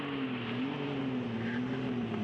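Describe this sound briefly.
Turbocharged 2.8 VR6 engine of a VW Golf IV hill-climb race car running hard under load.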